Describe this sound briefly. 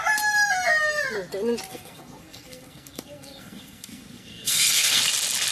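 A rooster crowing.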